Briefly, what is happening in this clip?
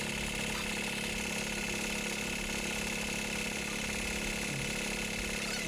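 An engine running steadily at an even speed, with no change in pitch.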